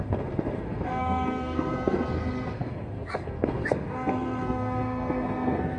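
A horn sounding in two long, steady held blasts of a couple of seconds each, over scattered firecracker pops, with two short rising whistles between the blasts.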